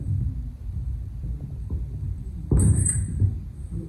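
Feet thudding and stamping on a wooden hall floor during steel sword sparring, with a sharp clash of steel rapier and smallsword blades ringing briefly about three seconds in.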